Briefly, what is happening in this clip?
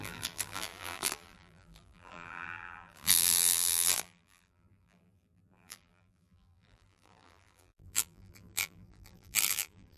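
Snap-on cordless ratchet running on a bolt.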